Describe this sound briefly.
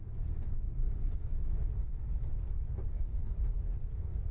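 Bus engine and road rumble heard from inside the moving bus's cabin.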